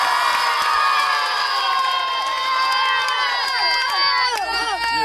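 Crowd of young men and boys cheering and shouting together, many voices in long held calls that break into shorter falling ones and die away near the end.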